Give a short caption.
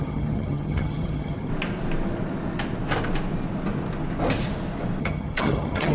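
Volkswagen Type 2 bus's air-cooled flat-four engine running steadily, with scattered clicks and knocks.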